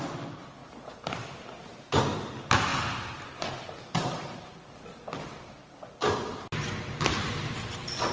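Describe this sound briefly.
Basketballs bouncing on a gym floor.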